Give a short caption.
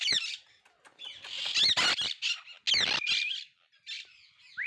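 Monk parakeets screeching harshly in bout after bout with short gaps, a few gliding whistled notes among them: the angry alarm calls of breeding birds while their nest pot with chicks is disturbed.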